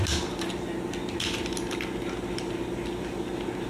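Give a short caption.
Small tools and wire being handled on a tabletop: scattered light clicks and clinks.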